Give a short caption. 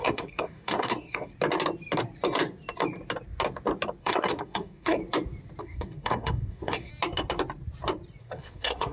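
Metal spanner clicking and clinking against a bolt and the steel bearing housing of a Preet thresher.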